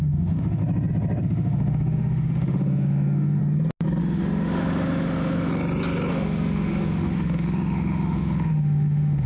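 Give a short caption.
Classic car's engine heard from inside the cabin, climbing in pitch under acceleration and dropping back several times as the car is driven hard through the gears or lifted off.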